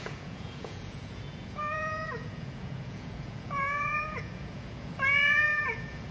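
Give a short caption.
Stray cat meowing repeatedly.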